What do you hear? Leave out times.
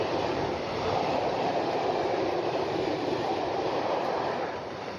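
Freight train of hopper wagons passing close by behind an electric locomotive, wheels rolling and clattering over the rails.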